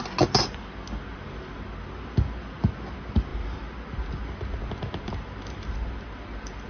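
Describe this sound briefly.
Small tools and fingers working on the opened iPhone X: scattered light clicks, taps and scrapes of metal and plastic on the phone's parts, over a low steady hum.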